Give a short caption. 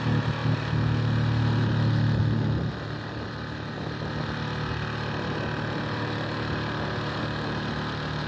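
Small 6 hp auxiliary outboard motor running steadily at speed, pushing the boat through the water.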